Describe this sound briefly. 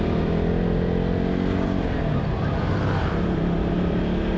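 Motorcycle engine running while riding along streets, its pitch rising and falling with the throttle.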